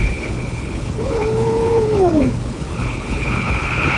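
A domestic cat giving one faint, drawn-out meow about a second in, holding its pitch and then sliding down at the end.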